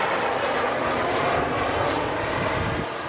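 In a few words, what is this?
jet airliner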